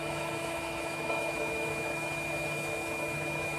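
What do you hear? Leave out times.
Air compressor running: a steady drone with a constant high whine over it.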